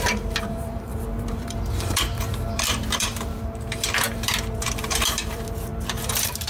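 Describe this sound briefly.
Metal transmission cooler lines and their corrugated plastic sleeve clicking and knocking against the truck's underside as they are worked into place by hand: irregular sharp taps, over a faint steady hum.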